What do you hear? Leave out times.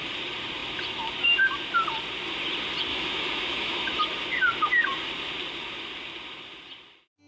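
Birds calling in short whistled chirps that come in scattered clusters over a steady background hiss.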